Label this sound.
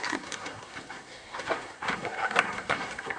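ratchet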